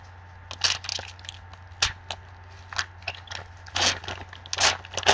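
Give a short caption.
A foil trading-card pack being torn open and crinkled.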